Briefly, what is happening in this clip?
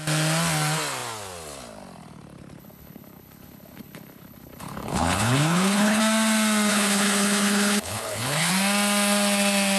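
Stihl chainsaw cutting into a dead hardwood stump.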